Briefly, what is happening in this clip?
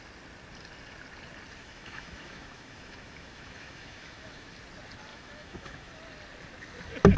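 Steady rush of river water around a paddled boat's hull.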